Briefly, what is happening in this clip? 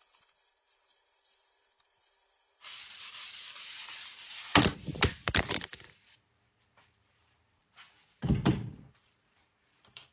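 A series of separate knocks and thunks of wooden dowel necks and hand tools being handled and set down.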